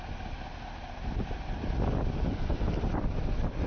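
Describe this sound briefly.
Cummins V903 V8 diesel of a Scammell Nubian Mk10E airfield fire tender running as the truck drives past and away, with wind buffeting the microphone in gusts.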